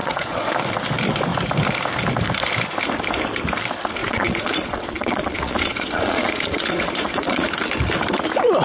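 Bicycle rolling over a rough dirt trail: tyres crunching on grit and the bike's frame and parts rattling with many small knocks over the bumps. Near the end comes a brief, louder gliding squeal.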